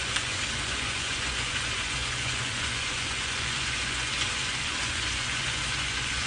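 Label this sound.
frying pan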